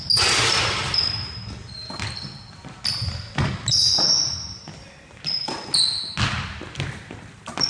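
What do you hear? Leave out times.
A basketball bouncing on a hardwood sports-hall floor, struck again and again at an uneven pace. Many short, high sneaker squeaks on the court come between the bounces.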